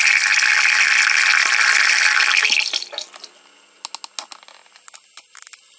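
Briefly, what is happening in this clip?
Faucet running water into a sink.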